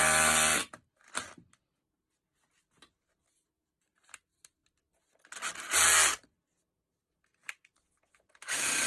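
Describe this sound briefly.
Makita DHR242 18 V brushless SDS-plus rotary hammer test-running with a freshly fitted stator.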